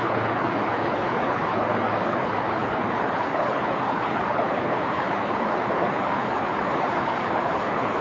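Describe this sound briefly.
A taxiing F-35 fighter's jet engine whines steadily with a few high tones.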